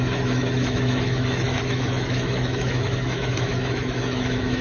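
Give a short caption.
Machinery running steadily: a constant low hum with a faint high whine over a broad rushing noise.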